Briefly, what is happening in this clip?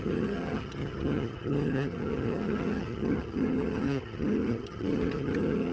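2009 KTM 125 EXC's two-stroke single-cylinder engine under way, fitted with an aftermarket KTM Racing exhaust.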